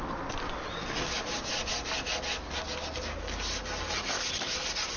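A Scotch cloth abrasive pad rubbed back and forth over a pine plank, working grey water-based wood stain in along the grain: a run of quick scratchy strokes.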